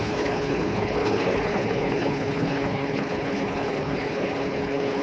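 Steady background hum and hiss with a couple of unchanging low drone tones, the constant noise of a running machine.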